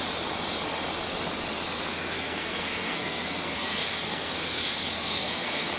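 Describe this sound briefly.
Bell 407 helicopter's turboshaft engine running with the rotor turning.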